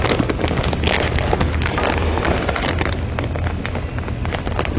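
Plastic packaging crinkling and rustling, with scattered light clicks and taps, as the new carburetor's parts are unpacked.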